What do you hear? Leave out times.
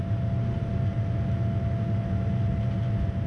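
Boeing 787-9's GE GEnx-1B turbofan engines during climb-out, heard inside the cabin at a window seat: a steady deep rumble with a constant whine above it.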